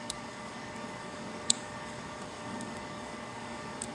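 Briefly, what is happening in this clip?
Terminal pins clicking as they seat into a plastic Delphi flex-fuel sensor connector housing: a few small, sharp clicks spread out.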